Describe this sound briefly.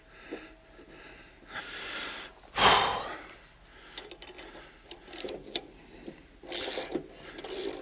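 Metal clinks, clicks and rattles of a three-jaw gear puller being fitted onto the blade hub of a Honda lawnmower and its centre screw turned with a hand tool.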